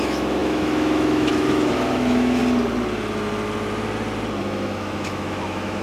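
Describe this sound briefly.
6x6 Praga trial truck's engine working under load as the truck climbs a steep dirt bank.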